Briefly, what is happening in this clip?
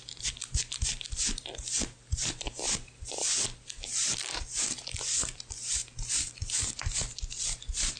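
Oval makeup brushes rubbed and tapped against a microphone's metal mesh grille, close up: a dense scratchy rustle full of sharp irregular clicks.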